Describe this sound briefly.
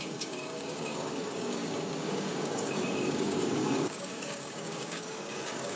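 Stick (shielded metal arc) welding: the arc crackles and sizzles as a bead is run around the centre disc inside a steel wheel rim.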